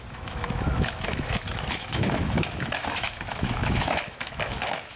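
Irregular sharp clacks and knocks, several a second, from players' equipment striking during a practice drill.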